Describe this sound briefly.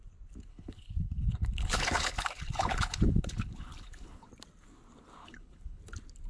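A redfin perch thrashing at the water's surface beside a kayak, slapping and splashing in irregular bursts.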